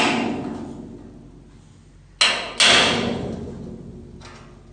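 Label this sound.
hammer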